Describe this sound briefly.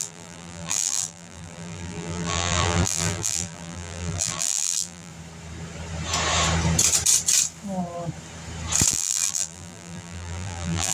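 Welder laying short stitch welds on rusted body sheet metal.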